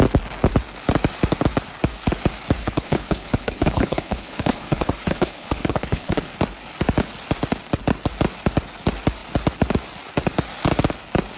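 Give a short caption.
Sicilian ground fireworks battery (batteria) going off.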